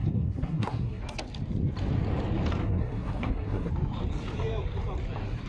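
Wind buffeting the microphone as a dense, uneven low rumble, with scattered voices of people nearby.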